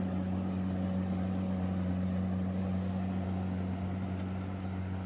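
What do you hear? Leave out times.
Diesel engine of a rice combine harvester running in a steady drone at constant speed while it cuts and threshes rice.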